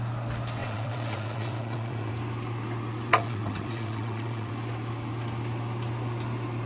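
Steady low machine hum, with one short sharp click about three and a half seconds in.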